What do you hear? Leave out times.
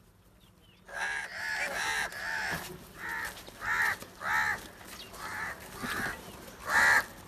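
House crows cawing.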